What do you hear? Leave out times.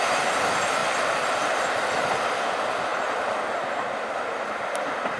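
Passenger train hauled by an EU07 electric locomotive passing through a station at speed.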